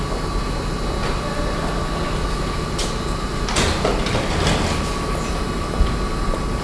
Brussels, Midi Station, Platform 17.
A family is running to catch the train.
Saint-Gilles, Belgium, 24 October 2008, 07:44